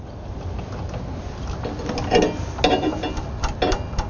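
Metal clicks and clacks of a cap frame being handled and fitted onto the cap driver of a Brother multi-needle embroidery machine, starting about halfway in, over a low steady hum.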